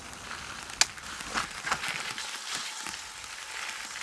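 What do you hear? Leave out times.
Mountain bike riding down a rocky trail: tyres rattling and hissing over rock and gravel, with a few sharp knocks from impacts, and wind rumbling on the microphone.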